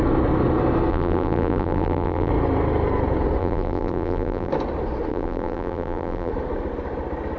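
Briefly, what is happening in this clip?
Honda Monkey 125's single-cylinder four-stroke engine running under way, with a low rumble of wind noise.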